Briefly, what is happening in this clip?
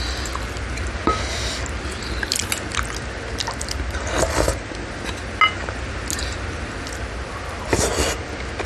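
Close-miked chewing and biting of bakso beef meatballs, tendon, fat and noodles, wet mouth sounds broken by scattered short sharp clicks.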